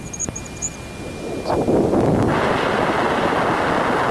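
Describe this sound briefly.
Voyager's plasma wave recording of Jupiter's bow shock, played as sound.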